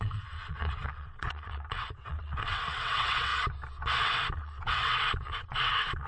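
Handling noise from a homemade underwater pole camera: a continuous low rumble with irregular thumps, and repeated bursts of rushing, scraping noise lasting up to about a second each.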